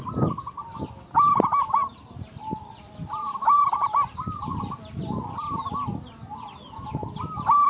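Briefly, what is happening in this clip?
Zebra dove (perkutut) singing: repeated short cooing phrases.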